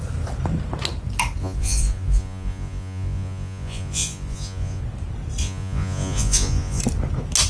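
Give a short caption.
Plastic model kit parts being cut from the sprue and handled: scattered sharp plastic clicks and snips.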